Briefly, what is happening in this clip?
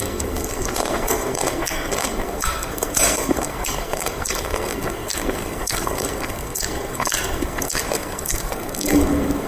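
Close-miked eating of a curried fish head held in the hand: irregular biting, chewing and crunching, with many sharp wet clicks and smacks.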